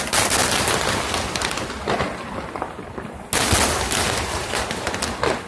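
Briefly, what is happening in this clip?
Aerial firework shells bursting in a rapid, almost continuous barrage of bangs.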